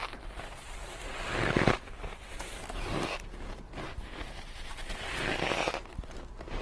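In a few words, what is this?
ice chewing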